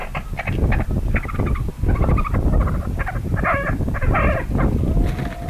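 Swedish Flower chickens squawking in a rapid run of short, harsh calls as the rooster mounts a hen, ending in one thin drawn-out note. A low rumble runs underneath.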